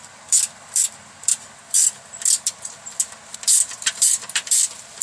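Flex-head ratcheting wrench clicking in short repeated bursts, two or three a second, as it is swung back and forth to run in a bracket bolt on a car frame.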